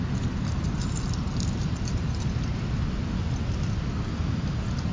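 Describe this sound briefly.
Steady rushing rumble of river water pouring over a dam spillway. Light metallic clinks of a chain fish stringer are handled over it.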